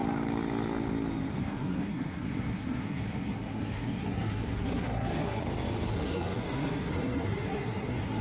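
Passing road traffic on a highway: a vehicle's engine hum drops in pitch as it goes by about one and a half seconds in, followed by steady road rumble as a motorcycle passes close by.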